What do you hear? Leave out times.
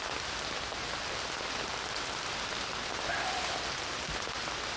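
Steady rain falling on the leaves and grass of a forest, with scattered sharper drops.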